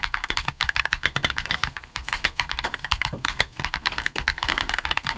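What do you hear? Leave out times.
Fast continuous typing on a stock Tiger Lite mechanical keyboard with a clear case, Akko CS Vintage White linear switches and MT3 /dev/tty keycaps: a dense run of keystroke clacks.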